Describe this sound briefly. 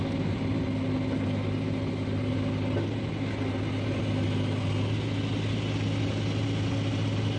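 JCB 3DX backhoe loader's diesel engine running steadily while the backhoe arm digs and swings buckets of wet mud.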